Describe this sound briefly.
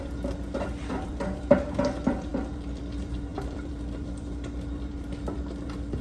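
Clinks and taps of a glass pan lid against a stainless frying pan.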